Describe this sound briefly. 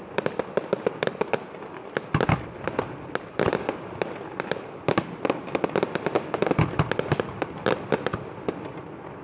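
Fireworks display.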